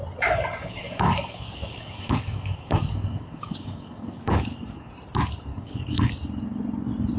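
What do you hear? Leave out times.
A basketball bouncing on an outdoor hardcourt as it is dribbled.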